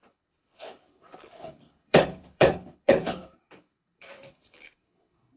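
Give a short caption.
Large knife chopping a whole plucked chicken into pieces on a wooden stump block.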